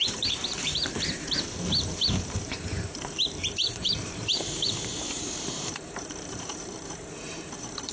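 Newly hatched domestic chicken chicks peeping: a run of short, high peeps, about two or three a second, that stops about five seconds in. A faint steady high whine runs underneath.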